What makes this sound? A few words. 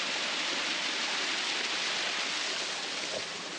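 stream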